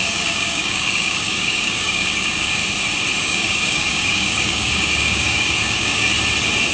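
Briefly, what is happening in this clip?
Sawmill band saw running steadily as a worker feeds wood through it to rip it into planks: a continuous loud machine noise with a high whine that doesn't let up.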